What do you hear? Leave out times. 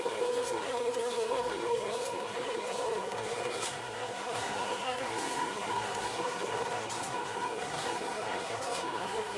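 Charcoal briquette extruding machine running.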